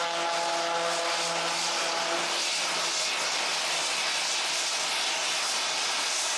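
Twin-engine turboprop airplane under power: a steady propeller and engine drone with clear pitched tones for about three seconds, then, as it starts its takeoff roll, the tones dissolve into an even, loud rush of propeller noise.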